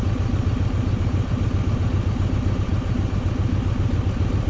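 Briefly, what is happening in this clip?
Kawasaki VN2000's big V-twin engine running steadily under way, with road and wind noise.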